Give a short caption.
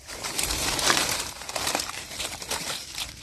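Dry leaf litter crackling and rustling in irregular bursts as hands brush through it and dig a mushroom out of the forest floor.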